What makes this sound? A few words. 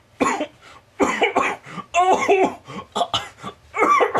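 cough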